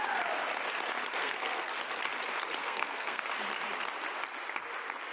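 Audience applauding: dense clapping from many hands that slowly dies down toward the end.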